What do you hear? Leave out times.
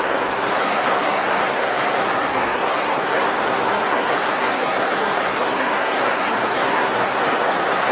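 Mountain stream water running with a steady, even rush.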